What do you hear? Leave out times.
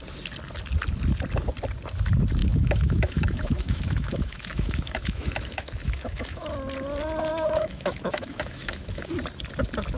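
Piglets eating from a pile of feed, with wet chewing, rooting and many small clicks.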